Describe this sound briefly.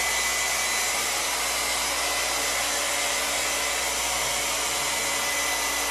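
Handheld hair dryer running steadily, a continuous rush of air with a faint high whine over it.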